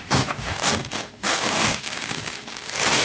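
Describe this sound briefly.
Plastic air-pillow packing and plastic wrap crinkling as a cardboard shipping box is opened and its contents handled.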